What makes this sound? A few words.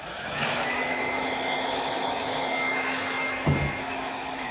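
hair dryer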